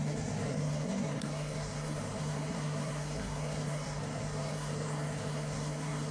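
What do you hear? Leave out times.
Steady, low electrical mains hum with a buzzy edge and no speech.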